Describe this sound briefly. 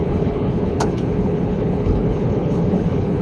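Car driving at a steady cruising speed, heard from inside the cabin: a constant hum of engine and tyres on the road with a steady low drone.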